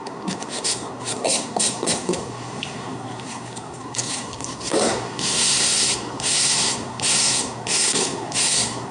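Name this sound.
sanding stick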